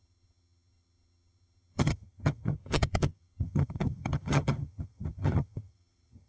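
Irregular thumps, knocks and scrapes of the phone's microphone being handled and rubbed. They start about one and a half seconds in, are loudest in a quick cluster about a second later, then thin out into softer knocks.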